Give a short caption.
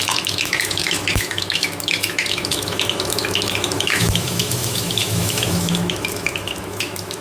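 Food sizzling in hot oil in a deep-frying wok.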